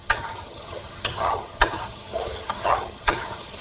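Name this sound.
stir-frying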